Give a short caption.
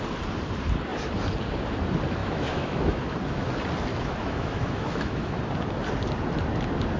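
Sea surf breaking and washing over a rocky shore, with wind buffeting the microphone.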